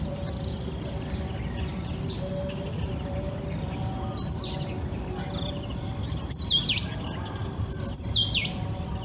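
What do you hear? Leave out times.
Birds calling.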